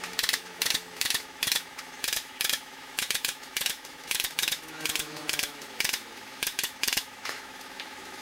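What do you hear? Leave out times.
Pneumatic nail gun firing shot after shot into a bamboo bench frame.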